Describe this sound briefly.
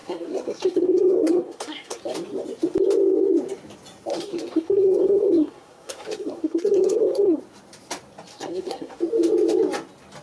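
Pouter pigeon cock cooing over and over in a bow-coo display.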